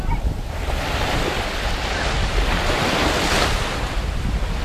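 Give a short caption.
Small surf washing onto a sandy beach, with wind buffeting the microphone and adding a heavy low rumble.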